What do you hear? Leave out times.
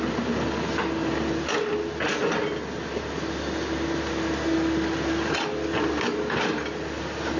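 Excavator running steadily with a constant whine over its engine hum, broken by frequent knocks and clanks as it works.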